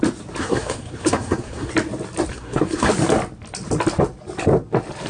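Cardboard Play-Doh kit box being opened and handled: irregular rustling, scraping and sharp knocks.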